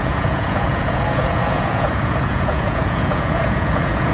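Steady low rumble of idling heavy trucks, with faint voices in the background.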